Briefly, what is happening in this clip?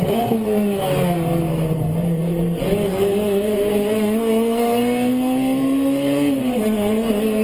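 Touring race car engine heard from inside the cockpit at racing speed, its pitch climbing under acceleration and dropping back sharply at each gear change several times.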